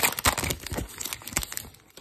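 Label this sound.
card pack wrapper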